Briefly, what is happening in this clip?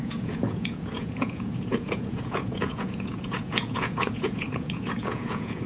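A person chewing a mouthful of vegan sushi close to the microphone: a steady run of small mouth clicks and smacks.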